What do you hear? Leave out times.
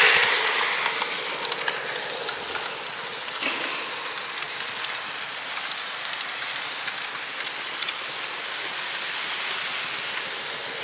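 HO-scale model train running along the track: a steady mechanical rattle with scattered light clicks.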